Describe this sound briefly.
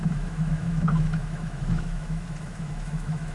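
Car engine running steadily as the vehicle drives slowly across sand, a low hum with a few brief knocks and rattles from bumps along the way.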